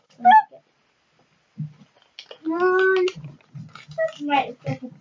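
Young girls' voices without clear words: a short rising squeal about half a second in, a long held vocal note around the middle, then brief broken chatter.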